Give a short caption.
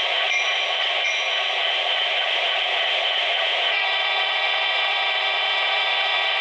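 The sound system of an MTH EMD SD70ACe model locomotive, standing still: its simulated diesel engine runs steadily through a small speaker.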